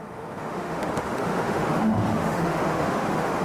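A steady, loud rushing noise with no speech, growing louder over the first two seconds and then holding level.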